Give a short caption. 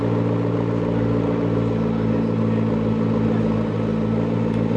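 McLaren P1's twin-turbo V8 idling steadily.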